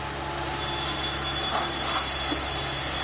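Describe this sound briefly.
Komatsu PC160LC hydraulic excavator running steadily while its demolition pole tears into a wood-frame house. Timber cracks and splinters and debris crashes down in bursts.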